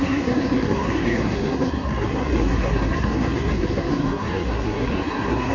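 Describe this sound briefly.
Freight train cars rolling past: a steady rumble of steel wheels on the rails, with faint steady high ringing tones over it.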